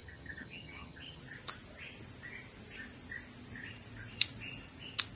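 Steady high-pitched buzz of forest insects, with faint scattered chirps and a few small clicks.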